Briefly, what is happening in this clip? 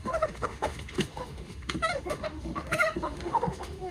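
A flock of chickens clucking, many short calls overlapping one another without a break.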